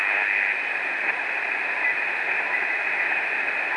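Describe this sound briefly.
A homebrew multiband BITX transceiver's receiver audio while it is tuned across the 40-metre band in lower sideband: a steady hiss of band noise, with brief faint whistles from signals swept past. Little comes through on an inverted-V antenna only 6 metres up, which the operator calls not very good.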